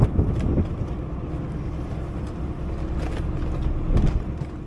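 Wind buffeting the microphone on a small boat at sea, a steady low rumble that rises and falls, with a few faint ticks.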